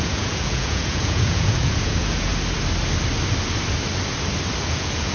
Tartak, Suwałki, Polen - Tartak, Wigry National Park - Meadow with crickets
Tartak - Meadow with crickets. [I used Olympus LS-11 for recording]